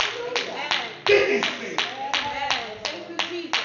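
Steady rhythmic hand clapping in praise worship, about three claps a second, with a voice calling out over it.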